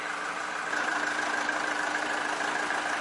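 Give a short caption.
Steady whine and rumble of a C-130 Hercules turboprop running on the apron, shifting in level at several points.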